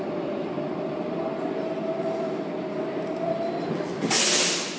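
On-board sound of an R188 subway car running through a station: a steady rumble with a held whine that ends a little past three seconds in. About four seconds in comes a sudden loud hiss of air that fades out within a second, typical of the train's air brakes as it comes to a stop.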